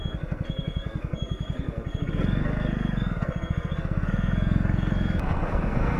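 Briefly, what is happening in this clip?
Small motorcycle engine running at low revs with its firing pulses distinct.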